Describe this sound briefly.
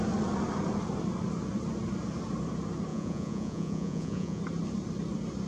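A steady, loud mechanical hum, like an engine running, with a low drone throughout.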